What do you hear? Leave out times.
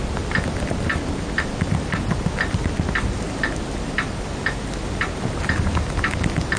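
Chinese dwarf hamster chewing a crisp green leaf.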